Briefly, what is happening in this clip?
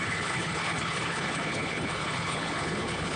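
Rotary snow blower truck running steadily, its engine droning as the cutter head and blower throw snow out of the chute.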